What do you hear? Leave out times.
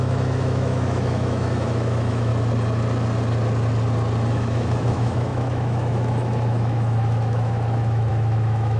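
Side-by-side utility vehicle's engine running at a steady, even pitch as it drives along.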